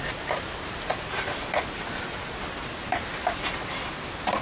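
Light, irregular wooden clicks and taps, about six in all, as a thin plywood bottom panel is test-fitted into the rabbets of a small mahogany box.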